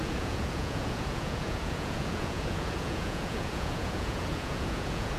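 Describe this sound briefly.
A steady rushing noise.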